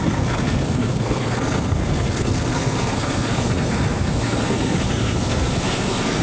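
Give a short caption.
Class 42 Warship diesel-hydraulic locomotive hauling a train on its single working engine, a steady low drone with wind rushing past, heard from the leading coach window.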